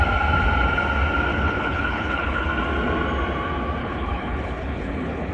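Busan Metro Line 2 electric train accelerating away from the platform: the VVVF inverter and traction motors whine in several steady tones, one rising slowly in pitch, over a low rumble, and the sound gradually fades as the train pulls out.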